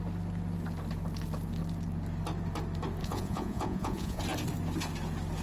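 Case 770 backhoe loader's diesel engine running steadily while the backhoe lifts a full bucket of soil. From about two and a half seconds in, a quick run of clicks and knocks comes as stones and soil spill off the bucket.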